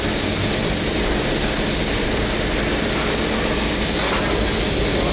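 Steady hissing machine noise from a CNC band-saw line and its motorized slat conveyor, with a short high squeal near the end.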